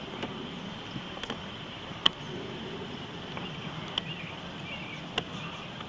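A handful of short, sharp taps or clicks, the loudest about two seconds in, over a steady faint hiss and hum.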